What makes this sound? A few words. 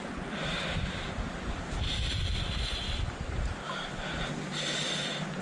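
breathing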